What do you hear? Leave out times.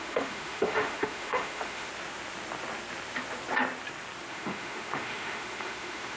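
China dinner plates clinking as they are stacked and put away: about a dozen light clicks at irregular intervals, over a faint steady hiss.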